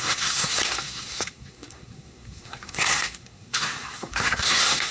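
Paper and tissue paper rustling and crinkling as crafting mail is handled, with a few light ticks. The rustles come in bursts, the loudest a little past the middle.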